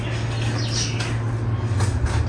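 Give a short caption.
Birds chirping in short, irregular calls over a steady low hum.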